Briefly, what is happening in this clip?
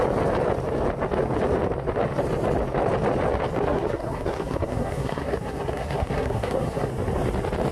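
Motorboat under way.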